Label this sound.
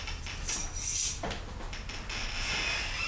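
door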